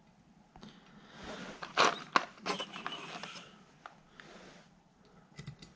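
Hands rummaging in a clear plastic bag of small metal screws: the plastic crinkles and the screws clink, starting about half a second in and loudest about two seconds in, with a few fainter clicks near the end.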